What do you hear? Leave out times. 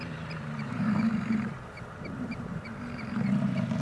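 American bison bulls bellowing in the rut.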